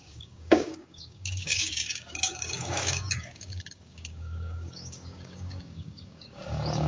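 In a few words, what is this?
rocks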